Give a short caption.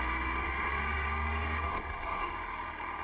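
Motorcycle engine heard from an onboard camera, pulling away and accelerating through several gear changes, its pitch rising and dropping back at each shift.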